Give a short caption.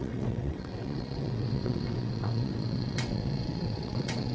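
Electric hospital bed's motor running as the head section is lowered.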